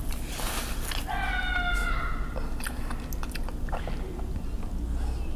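Close-up chewing and biting of food, with small wet clicks and soft crunches. About one and a half seconds in, a child's high-pitched, drawn-out cry, falling slightly in pitch, sounds in the background.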